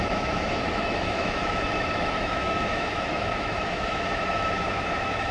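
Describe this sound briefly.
ICE high-speed train rolling slowly along a far platform.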